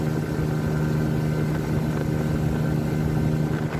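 Tiller-steered outboard motor running steadily as an inflatable boat moves under way, one even engine tone over a rush of wind and water.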